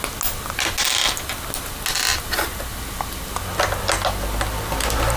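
Plastic LEGO Technic bricks and pins clicking and rattling faintly as they are handled and pressed onto an assembly: a scatter of light, irregular clicks.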